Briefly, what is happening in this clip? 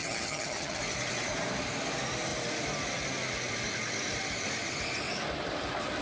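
A vehicle engine running with a steady high-pitched whine that shifts a little in pitch.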